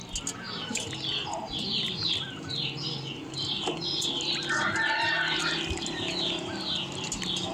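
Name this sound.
washing water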